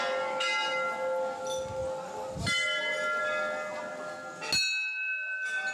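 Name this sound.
temple bell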